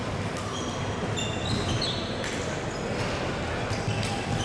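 Basketball game play on an indoor court: many short, high sneaker squeaks and a few sharp ball bounces over a steady din from the hall.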